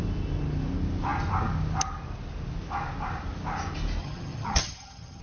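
A dog barks twice, then a single sharp shot from a regulated .22 PCP air rifle fitted with a moderator sounds about four and a half seconds in, over a steady low rumble.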